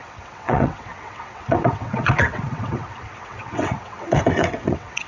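A handful of sharp knocks and clinks of glass on a wooden table as the bourbon bottle and mason jar are handled. The loudest comes about half a second in, and the others are spread over the next four seconds.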